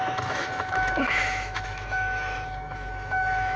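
The car's dashboard warning chime repeating about once a second, each tone ringing on into the next, over the low hum of the freshly started engine idling.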